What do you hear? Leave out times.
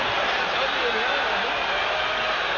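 Steady crowd noise from a large football stadium crowd, with faint voices in it.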